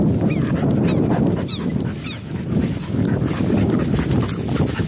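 Southern lapwing (tetéu) calling, a series of short high cries mostly in the first half, over wind rumbling on the microphone.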